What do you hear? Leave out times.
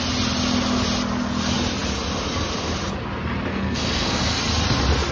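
Gravity-feed compressed-air paint spray gun hissing steadily as it sprays, over a steady low mechanical hum.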